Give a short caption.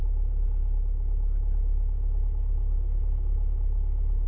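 Single-engine light aircraft's engine and propeller running steadily at low power while taxiing, a constant loud drone.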